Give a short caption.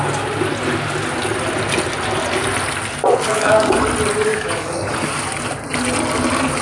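Kitchen tap running steadily into a steel sink over wet chopped spinach that is being turned by hand.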